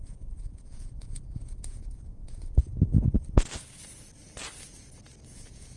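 Burning pile of dry garden leaves crackling with faint scattered pops. About three seconds in comes a short run of low thumps ending in one sharp knock, the loudest sound here, followed by a steady hiss.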